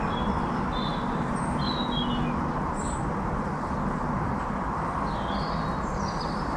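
Garden birds chirping in short, high calls scattered through, over a steady background hiss and low hum.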